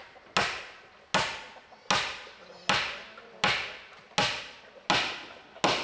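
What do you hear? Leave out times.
Steady blows of a hand tool striking wood.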